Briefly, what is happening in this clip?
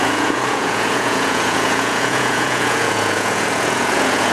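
Quad (ATV) engine running hard on a rough trail, its pitch rising and falling with the throttle.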